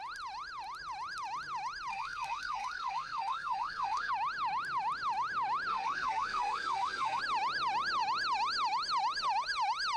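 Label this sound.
siren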